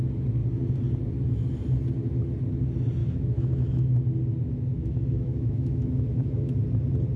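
The ATR 72-600's turboprop engines and propellers, a loud, steady low drone heard from inside the passenger cabin.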